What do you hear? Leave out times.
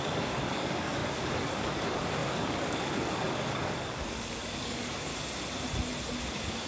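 Rushing water.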